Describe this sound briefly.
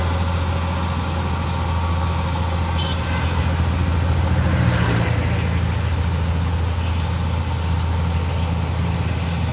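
Crawler bulldozer's diesel engine running steadily while it works.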